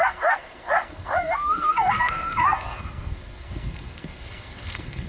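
Coyote vocalizations from a predator call opening a calling set: four quick, falling yips, then a wavering howl that rises and falls for about a second and a half before stopping.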